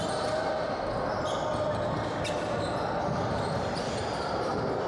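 Basketball game on a hardwood court: a ball bouncing and sneakers squeaking on the floor, over faint background chatter. One sharp knock about two and a half seconds in is the loudest sound.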